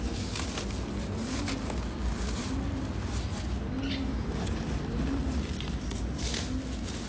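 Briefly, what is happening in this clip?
Dry red dirt lumps crunching and crumbling in a hand, scattered gritty crackles over a low steady hum.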